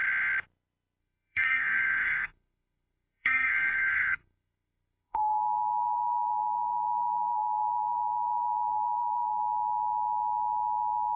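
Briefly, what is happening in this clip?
Emergency Alert System signal for a Required Monthly Test on cable TV.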